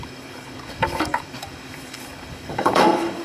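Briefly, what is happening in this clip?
Hand tools clinking against metal while a starter's mounting bolts are snugged up with a socket wrench.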